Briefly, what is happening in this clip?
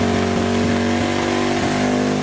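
John Deere riding lawn tractor doing a burnout: its engine held at full throttle with the rear tyres spinning and smoking on a concrete floor.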